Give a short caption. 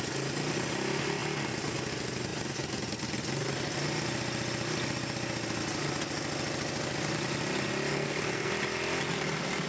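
1982 Honda XR200R's single-cylinder four-stroke engine being kick-started: five short bursts as it is kicked over without catching.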